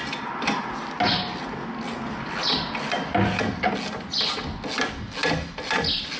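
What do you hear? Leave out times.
Metal clicks and knocks of a wrench on bolts as the broom arm's drive flange is bolted back up, coming in irregular bunches. A small bird chirps over it in a steady series of short high notes.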